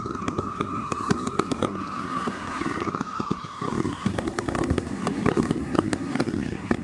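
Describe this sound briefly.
Firework cakes firing in a dense, continuous barrage of rapid pops and crackles.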